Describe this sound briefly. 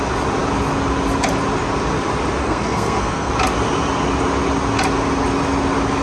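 Correa F2UE universal milling machine running its table power feed, a steady mechanical hum, with four sharp clicks as the feed-rate selector dial is turned to a higher feed rate.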